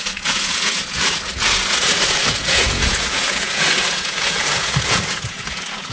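Clear plastic pastry bag crinkling and a cardboard pastry box rustling as the food is handled, with a couple of soft knocks near the end.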